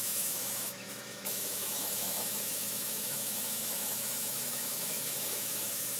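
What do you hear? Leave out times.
2K clear coat being sprayed.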